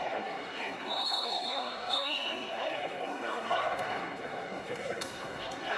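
Spectators' voices and chatter echoing in a large gym, with a few thuds and a sharp knock about four and a half seconds in.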